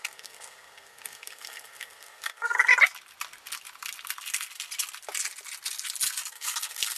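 Thin plastic bag crinkling and rustling as a car stereo head unit is pulled out of it, with a brief squeak about two and a half seconds in.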